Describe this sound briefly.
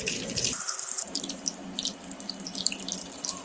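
Egg-coated chicken pieces frying in hot oil in a stainless steel pan.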